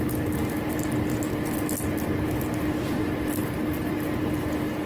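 Unakite stone chip beads clicking and rustling faintly against one another as the beaded strands are handled and pulled through, with a couple of slightly sharper clicks in the middle. A steady low background hum runs under it.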